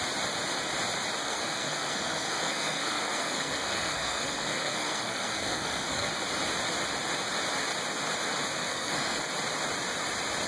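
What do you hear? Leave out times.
Mountain stream cascading over boulders: a steady, unchanging rush of falling water.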